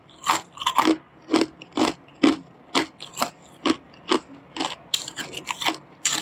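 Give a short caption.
Hard clear ice being bitten off and crunched between the teeth.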